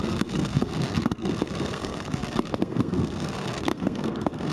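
Fireworks display: aerial shells bursting overhead in a rapid, continuous barrage of sharp bangs, several a second, over a steady crackle.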